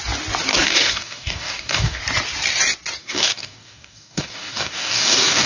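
Corn leaves and stalks rustling and crackling as hands work through cut corn plants, with several sharp, irregular snaps. The rustling grows louder near the end.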